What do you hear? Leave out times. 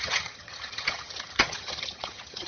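Gift wrapping paper crinkling and rustling as it is handled, in irregular crackles.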